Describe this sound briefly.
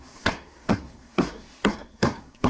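A plywood panel being knocked down into a wooden cabinet carcass to seat a tight fit.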